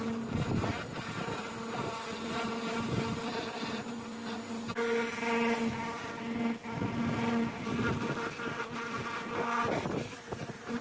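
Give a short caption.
Pressure washer running: a steady pitched drone from its pump and motor, with the hiss of the water jet spraying the stainless-steel machine, swelling and easing as the lance moves.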